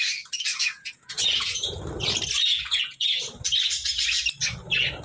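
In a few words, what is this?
budgerigar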